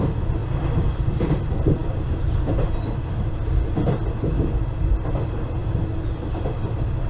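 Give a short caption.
Two-car KiHa 110 series diesel railcar running along the line, heard from inside its rear cab: a steady low rumble with wheel clicks over the rail joints.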